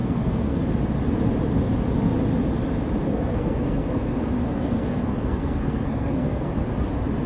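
Steady low rumble of outdoor city background noise, with a couple of faint clicks about one and two seconds in.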